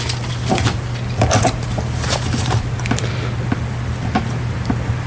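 A few scattered, irregular light taps and clicks over a steady low hum.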